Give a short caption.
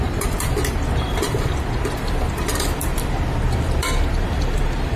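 A steel plate and spoon clinking and scraping against an aluminium pressure cooker as raw chicken pieces are tipped into the masala. There are a few sharp clinks.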